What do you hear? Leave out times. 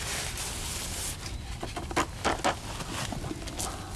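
Paintbrush scrubbing primer onto rough textured facade render.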